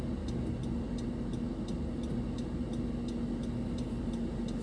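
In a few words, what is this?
car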